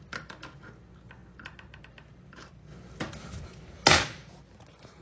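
Small metallic clicks and taps of a crescent wrench on the bidet's water-line fitting as the nut is given its last turn, then a brief loud scrape of handling about four seconds in as the wrench comes off.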